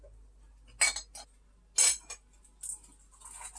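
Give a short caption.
Eating at a table: quiet chewing of lettuce-wrapped pork belly with scattered sharp clinks of glass and tableware.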